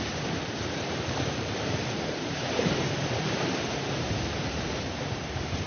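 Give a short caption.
Sea surf washing in over rocks in a rocky gorge.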